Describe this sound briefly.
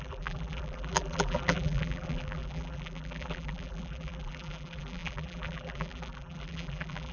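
Riding noise from an electric mountain bike on a trail.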